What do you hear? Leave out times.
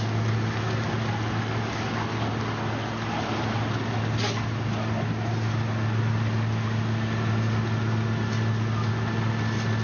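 TSUN asphalt paver's diesel engine running steadily with a constant low hum.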